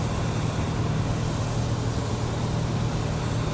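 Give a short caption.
Cessna 172's piston engine and propeller droning steadily in cruise, heard inside the cabin, with a constant low hum and the hiss of air over the airframe.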